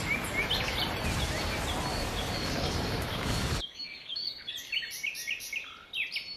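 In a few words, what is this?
storm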